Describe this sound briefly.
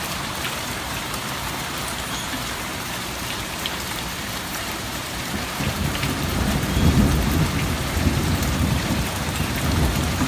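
Steady rain falling.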